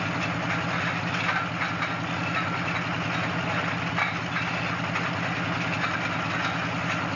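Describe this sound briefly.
Small single-cylinder stationary engine running steadily under load, driving a water-well drilling rig through V-belts, with the mechanical clatter of the belts and turning drill.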